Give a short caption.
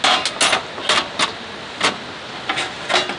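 Metal camp cooking gear being handled: a steel grill grate and stainless table frame clinking and clattering in several close clusters of sharp knocks, over a steady hiss.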